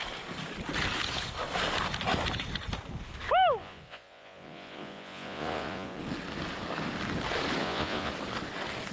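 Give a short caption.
Skis hissing and scraping through soft snow in surges, with wind buffeting the microphone.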